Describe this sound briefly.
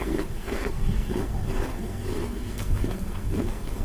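A person chewing a mouthful of rice and fish curry eaten by hand.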